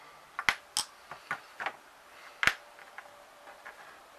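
A string of sharp metallic clicks and knocks as small tools and metal parts are picked up and set down on a workbench while a butane soldering iron's tip is being changed. The two loudest knocks come under a second in and again nearly three seconds in.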